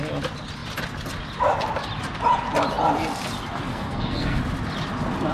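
Roadside background of faint voices over a low rumble. A passing bus rises to a louder hiss in the last couple of seconds.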